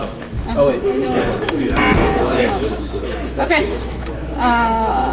University of Colorado Boulder, UMC Glennmiller Ballroom - VSA Tet Show Rehearsal